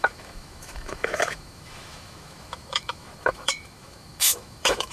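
Glass beer bottle being uncapped: a series of metallic clicks and clinks of the opener on the cap and glass, then a short hissing burst about four seconds in as the cap comes off, followed by a few more clinks.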